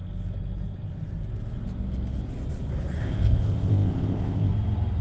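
Ford F-550's 6.7-litre Power Stroke turbo-diesel V8 running, heard from inside the cab. Its low rumble grows louder about three seconds in as the truck is driven off.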